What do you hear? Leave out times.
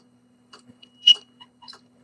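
Soft irregular clicks and ticks over a faint steady hum.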